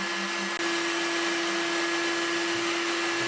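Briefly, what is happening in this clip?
Electric heat gun running.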